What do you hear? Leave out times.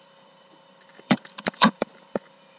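Scattered sharp clicks.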